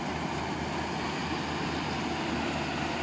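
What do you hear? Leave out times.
Yanmar YH700 rice combine harvester running steadily as it cuts standing rice.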